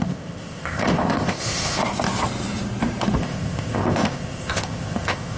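Scattered light metal clicks and taps as a tubular cam lock is handled and seated in its service jig on a bench vise, over a low steady hum.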